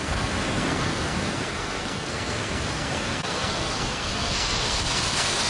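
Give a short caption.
Sea surf washing onto a shingle beach.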